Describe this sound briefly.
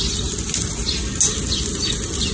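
Outdoor ambience: a steady low rumble with faint bird chirps and scattered light ticks.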